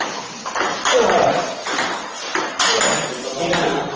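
Celluloid-type table tennis balls clicking in a fast multiball forehand drill, several sharp strikes a second as balls are fed, bounce on the table and are hit by the bat. Voices are heard alongside.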